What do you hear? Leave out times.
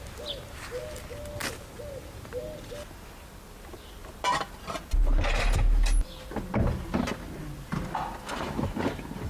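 A bird calls in a repeated series of short low notes.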